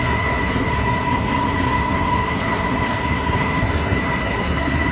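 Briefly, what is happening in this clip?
Cabin noise of a Black Hawk helicopter in flight: the twin turboshaft engines and rotors make a steady low rumble with a steady high whine over it.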